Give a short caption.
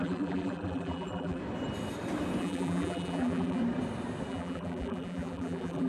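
Trains at a station platform: a steady low rumble of standing rail vehicles running.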